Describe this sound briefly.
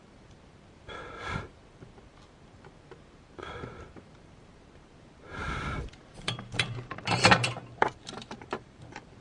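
Handling noises during hand soldering on a protoboard.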